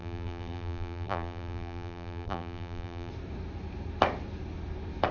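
Five sharp snaps at uneven intervals, the loudest about three-quarters through, from the cotton taekwondo uniforms cracking as two children punch and kick through a pattern, over a low steady hum.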